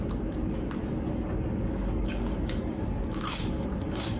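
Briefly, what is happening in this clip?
Crunching bites and chewing of deep-fried crispy pork, many short crackles close to the microphone, over a steady low hum.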